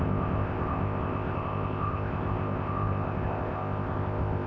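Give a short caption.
Jet airliner engines running, a steady rushing noise with several constant whining tones.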